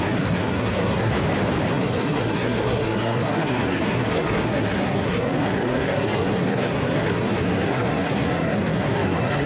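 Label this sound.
freight train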